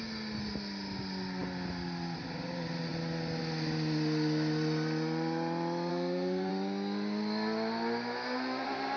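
Sport motorcycle's engine passing through a hairpin bend. Its pitch falls as it slows into the corner, bottoms out about halfway, then rises steadily as the bike accelerates out.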